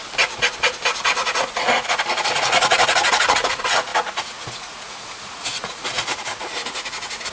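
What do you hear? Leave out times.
Charcoal scratching and rubbing on paper close to the microphone.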